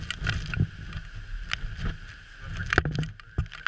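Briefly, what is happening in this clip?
Uneven low rumbling inside a cruise ship's aft dining room as the ship pitches through a heavy storm sea, with frequent knocks and rattles.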